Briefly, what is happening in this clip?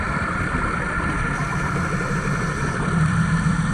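Underwater noise picked up through a camera housing.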